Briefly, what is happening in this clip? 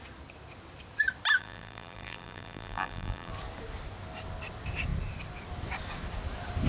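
A 15-week-old Jack Russell–Chihuahua cross puppy barking.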